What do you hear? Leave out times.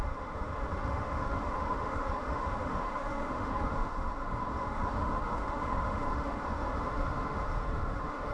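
Electric motorbike's motor whining steadily at cruising speed, a near-constant tone with overtones, over a low rumble of wind on the camera microphone.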